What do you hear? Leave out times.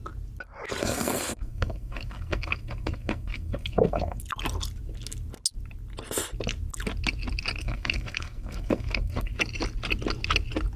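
Close-miked eating sounds of a person eating creamy bacon pasta: steady chewing with many small wet mouth clicks and smacks, and a few longer noisy slurps as noodles go in.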